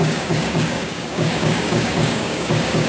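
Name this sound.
punch press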